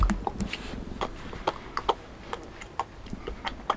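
Light, quick clicks or taps, about two to three a second, fairly even in spacing.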